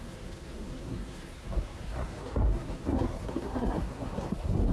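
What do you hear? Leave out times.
Thunderstorm on a film soundtrack.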